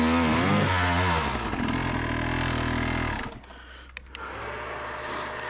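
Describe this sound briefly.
Enduro dirt bike engine revved up and down again and again under blips of the throttle while climbing a rocky trail.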